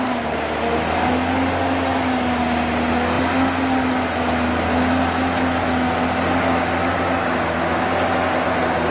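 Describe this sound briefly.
Diesel engine of a loaded forestry forwarder running steadily as the tracked machine drives over the forest floor, a droning hum whose pitch wavers slightly.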